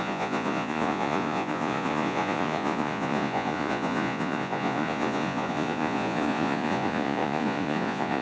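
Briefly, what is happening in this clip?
KRL commuter electric train passing close by, its wheels running over the track.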